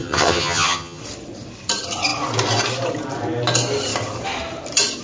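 A utensil stirring boroi pickle in a cooking pot, scraping along the pot and knocking against its sides several times.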